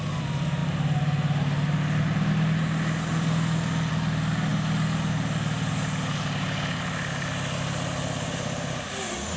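Scania pulling truck's diesel engine running hard at full throttle under the load of a weight sled: a steady heavy drone with a high steady whistle over it. About nine seconds in, the engine drops off and the whistle falls away as the pull comes to an end.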